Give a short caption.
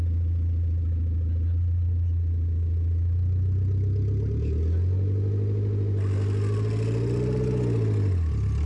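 Off-road 4x4 engine revving under load as a vehicle bogged in mud is pulled out on a recovery line.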